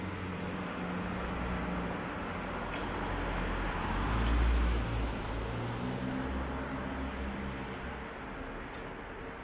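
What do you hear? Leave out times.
Motor vehicle traffic on a city street.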